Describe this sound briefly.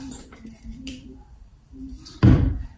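Construction paper rustling and being pressed down by hand on a tabletop as paper leaves are glued to stems.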